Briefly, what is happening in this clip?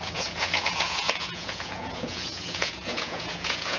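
Packaging rustling and crinkling, dotted with many short, sharp crackles, as a still-wrapped box is handled and worked open.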